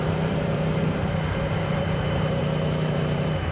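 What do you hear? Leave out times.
Triumph Speed Twin 900's parallel-twin engine running under way on the road, its pitch rising and falling with the throttle.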